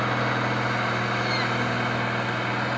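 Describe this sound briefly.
Diesel engine of a large International Harvester tractor running steadily under load while pulling a multi-bottom moldboard plow through the soil.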